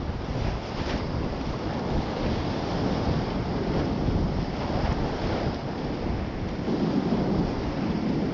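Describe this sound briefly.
Whitewater rapid rushing loudly and steadily around a kayak, heard from a camera on the paddler as waves break over the bow.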